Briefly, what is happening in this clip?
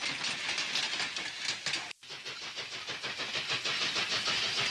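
A train running.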